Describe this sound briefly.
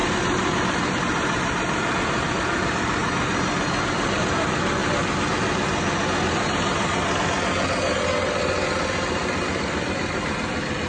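Ship's engine-room machinery running: Yanmar diesel engine sets and auxiliaries giving a steady, unbroken mechanical drone.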